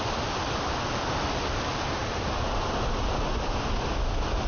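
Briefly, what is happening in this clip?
Lake Michigan waves breaking and washing in, a steady rushing surf noise.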